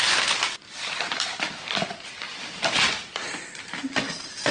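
Gift-wrapping paper crinkling and ripping as a dog tears open a wrapped present: a loud tearing sound at the start, smaller crackles, and another sharp rip about three seconds in.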